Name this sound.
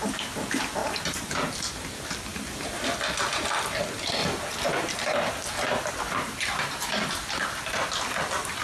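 dog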